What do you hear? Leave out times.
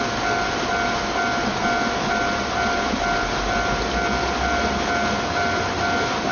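Railway level-crossing warning bell ringing on and on, an evenly repeating ding at a fixed pitch, over a steady hiss.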